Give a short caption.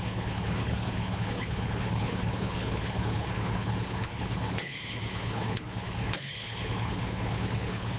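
A hammer strikes a chisel set against a bearing lock nut, driving the nut round to take the play out of a tapered roller bearing. There are sharp ringing metal-on-metal blows in two runs with a pause between.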